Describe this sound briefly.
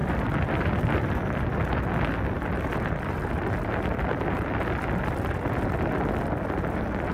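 Wind buffeting the microphone and tyres rumbling on a rough road as a T88-Plus electric scooter is ridden along; a steady, deep rush of noise.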